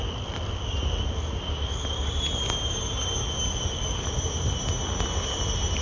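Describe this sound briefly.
A steady high-pitched insect drone from the park trees, wavering slightly in pitch, over a low wind rumble on the microphone from riding a bicycle.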